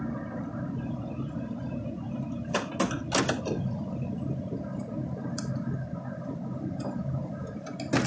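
Steady low rumble with a few sharp knocks or clicks: three quick ones about two and a half seconds in, and a louder pair near the end.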